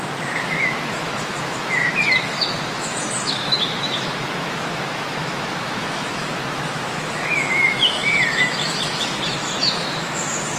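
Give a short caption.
Outdoor field ambience.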